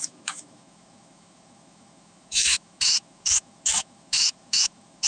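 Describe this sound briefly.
Close-up handling sounds.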